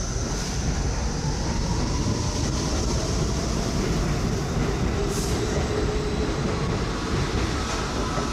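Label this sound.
subway train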